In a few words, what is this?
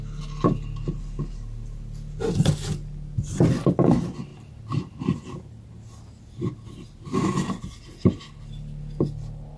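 carving gouge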